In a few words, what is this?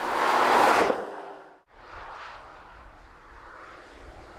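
car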